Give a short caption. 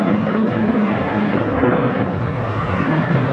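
Boeing 737-800's twin CFM56-7B jet engines at takeoff thrust during its takeoff roll.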